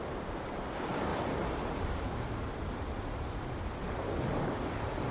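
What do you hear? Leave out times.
Sea waves washing with wind.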